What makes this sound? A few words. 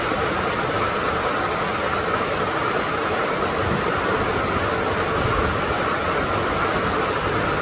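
rain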